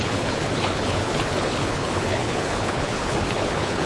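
Steady hiss from a large pack of mountain bikes rolling past on a paved road, with a few faint scattered clicks.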